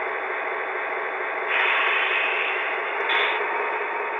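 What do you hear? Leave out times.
QSI Quantum sound decoder in an HO-scale Atlas Fairbanks-Morse Train Master playing its diesel engine sound through the model's small speaker: a steady, tinny engine drone.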